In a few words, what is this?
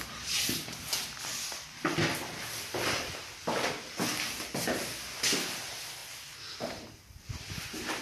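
footsteps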